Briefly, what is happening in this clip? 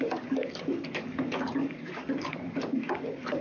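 Small waves of lake water lapping and slapping against a float tube, in quick irregular little splashes.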